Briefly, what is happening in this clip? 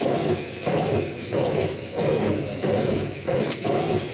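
Automatic wok-tossing fryer stir-frying rice.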